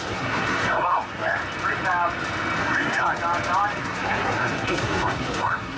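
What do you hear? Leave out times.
Cab noise of a diesel locomotive running along the track, with wavering high squeals over the steady rumble.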